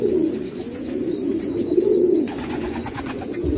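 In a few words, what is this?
pigeon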